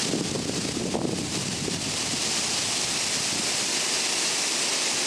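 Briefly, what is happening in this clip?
Tropical storm wind and heavy rain: a steady loud hiss of rain and thrashing trees.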